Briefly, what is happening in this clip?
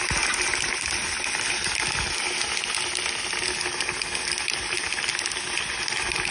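Liquid nitrogen boiling off around a plastic ice-cube tray as it freezes water, coolant and engine oil, with many scattered small clicks and crackles over a low, uneven hiss.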